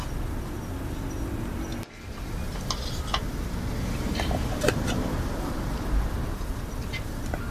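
Steady low rumble with a few light clicks and taps as a round wooden bento box is handled and closed with its wooden lid.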